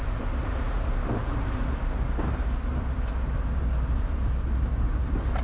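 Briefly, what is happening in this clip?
A 1988 Mitsubishi Starion Turbo driving, heard from inside the cabin: its 2.6-litre turbocharged four-cylinder engine runs steadily under a constant rumble of road and tyre noise.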